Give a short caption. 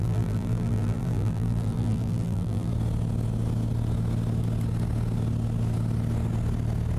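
Loud, steady drone of a small aircraft's engine, heard from inside the cabin, with a constant low hum that holds the same pitch throughout.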